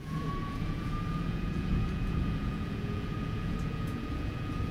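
Electric commuter train running, heard from inside a passenger car: a steady low rumble with an electric motor whine that rises slightly in pitch over the first couple of seconds, then holds.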